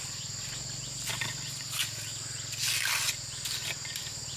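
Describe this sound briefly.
Steady high-pitched insect chorus.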